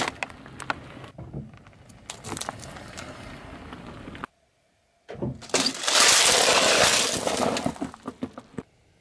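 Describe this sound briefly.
A car tyre rolling slowly over objects on asphalt and crushing them: a run of sharp cracks and crunches.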